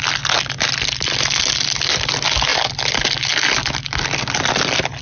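Topps Update baseball hanger box being torn open and its packaging crinkled: an irregular run of crackles and tearing with no pause.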